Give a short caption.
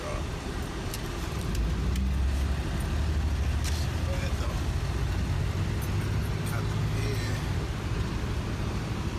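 Car driving on city streets, heard from inside its cabin.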